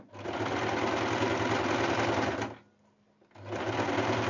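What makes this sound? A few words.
sewing machine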